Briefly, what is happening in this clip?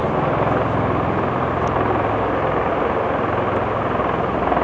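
Rotorcraft running steadily: a fast, low rotor beat under a broad, even engine rush.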